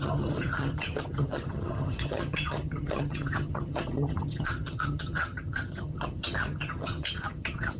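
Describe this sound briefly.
Close-up chewing and wet mouth sounds of eating fatty pork belly curry with rice: a steady run of small sticky smacks and clicks.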